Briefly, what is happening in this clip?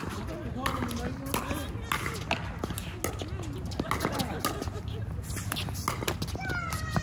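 Pickleball paddles hitting the hollow plastic ball and the ball bouncing on the hard court: many sharp pops at irregular intervals, with voices calling now and then.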